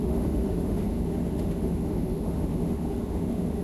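Steady cabin rumble of a Southwest Boeing 737, jet engine and rolling noise heard from inside the cabin as the plane moves along the ground.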